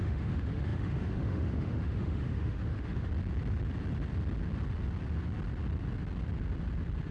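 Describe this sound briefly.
Kawasaki Z1000's inline-four engine pulling under hard throttle at speed, largely buried under heavy wind buffeting on the helmet-mounted microphone.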